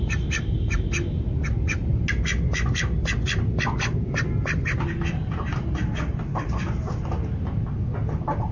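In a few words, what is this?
duck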